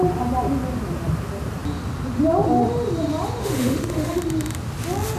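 A long, drawn-out wail whose pitch wavers and glides up and down, fading briefly about a second in and then rising again.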